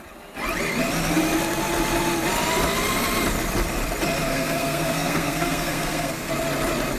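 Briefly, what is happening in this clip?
Traxxas E-Maxx electric RC monster truck running across grass: its motor and gears whine, the pitch rising and falling with the throttle.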